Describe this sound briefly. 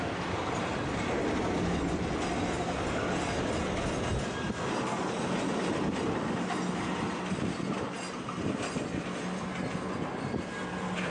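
Double-stack intermodal freight train's well cars rolling past close by: steady rumble of steel wheels on rail with clickety-clack over the joints and some brief wheel squeal.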